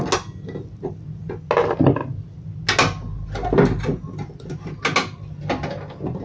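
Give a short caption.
Screwdriver and metal parts being worked inside an opened microwave oven's chassis while the magnetron is unscrewed.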